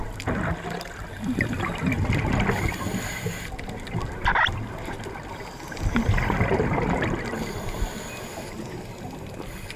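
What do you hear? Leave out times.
Underwater sound of a scuba diver breathing through a regulator.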